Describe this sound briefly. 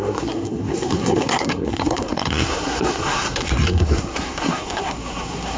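Handling noise: a series of clicks, taps and scrapes as the phone is moved against a window sill and frame.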